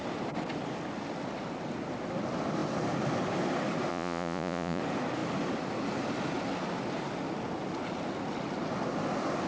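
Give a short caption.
Sea surf washing against a rocky shore: a continuous rush that swells a few times.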